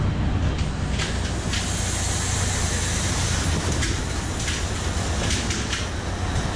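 Trawler's engine running steadily with a deep drone under the rush of wind and sea, with several sudden splashes of spray coming aboard.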